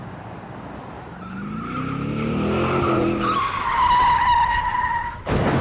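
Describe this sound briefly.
Car engine revving up while tyres screech, growing steadily louder.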